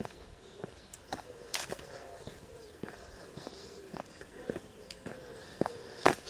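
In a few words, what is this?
footsteps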